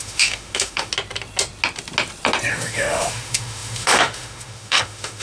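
Metal hand tool clicking and clinking irregularly against a chainsaw's engine parts while a fastener is worked loose, with two louder clacks about three and a half and four and a half seconds in.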